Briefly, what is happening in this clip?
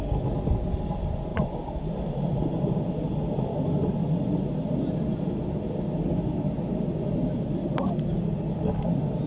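Steady low rumble of wind buffeting the microphone, with a few faint, brief sounds from the pitch.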